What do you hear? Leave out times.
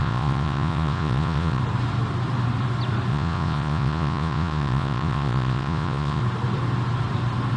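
Outdoor arena ambience under a steady low hum, with faint background voices and a few sharp clicks.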